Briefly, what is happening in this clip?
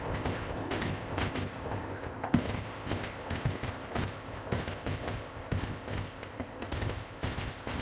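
Daytime fireworks display.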